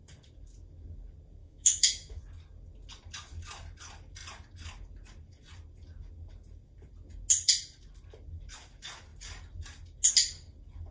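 Dog-training clicker snapping three times, each a sharp double click, marking the dog's correct pivot on the perch. Between the clicks there are runs of faint quick ticks, about three or four a second.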